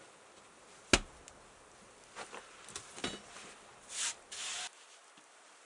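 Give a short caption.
Sheet of flatbread dough being pressed onto the inner wall of a clay tandoor with a cloth-covered bread cushion.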